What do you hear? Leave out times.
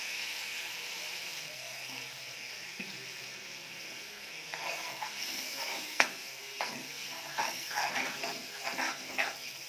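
Frying masala in a kadhai hissing after a little water is added, the hiss fading gradually.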